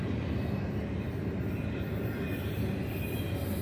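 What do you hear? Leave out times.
BNSF double-stack intermodal container train rolling past.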